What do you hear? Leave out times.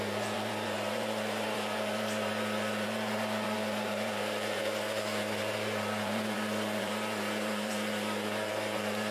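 A steady low machine hum at a constant pitch, with a hiss above it.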